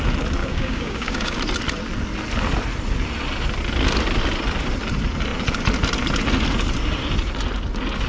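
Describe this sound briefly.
Wind buffeting the microphone of a mountain biker descending a dirt trail, over the rumble of tyres on dirt and the rattle of the Propain Spindrift bike over bumps.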